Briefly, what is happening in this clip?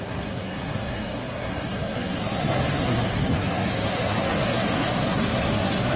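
Ocean surf breaking and washing over shoreline rocks.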